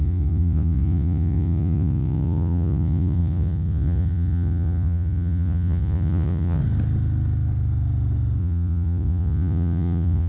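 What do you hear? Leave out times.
Indian motorcycle's V-twin engine running under way, heard from the rider's seat.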